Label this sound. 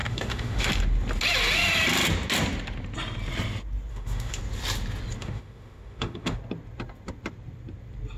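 power drill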